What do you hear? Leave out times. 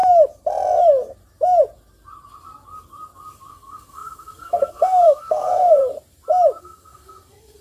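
Spotted dove (tekukur) cooing.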